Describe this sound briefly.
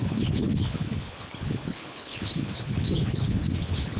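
A low buzzing hum that swells and fades several times.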